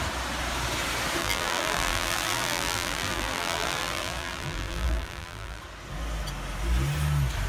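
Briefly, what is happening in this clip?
Cars passing on a wet road, their tyres hissing on the wet tarmac.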